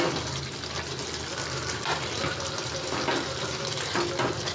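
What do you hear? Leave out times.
Grated coconut and chopped coriander pushed off a plate into a pan of thick tomato gravy.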